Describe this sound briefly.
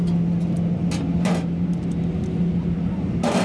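Steady low machine hum, with scattered metal clinks and knocks of steel tools working on a heavy truck's wheel hub.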